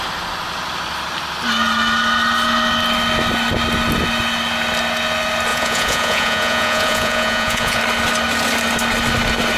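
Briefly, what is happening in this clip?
Flatbed tow truck's winch running with a steady whine as it pulls a wrecked car up the tilted bed.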